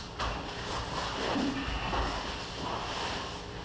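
Two grapplers' bodies and clothing shifting and rubbing on a padded training mat, with a few soft thumps, the loudest about halfway through.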